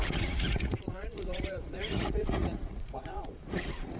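A person's voice making drawn-out, wordless sounds that rise and fall in pitch.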